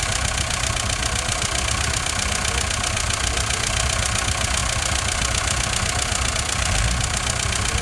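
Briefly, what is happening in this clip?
Tractor diesel engine running steadily under the load of a tractor-mounted backhoe digging sand.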